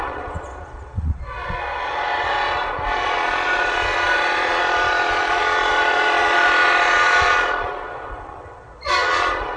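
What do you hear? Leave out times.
A 3D-printed replica of a Nathan Airchime P5 five-chime train horn, run on air at 120 psi, sounding its chord in long blasts.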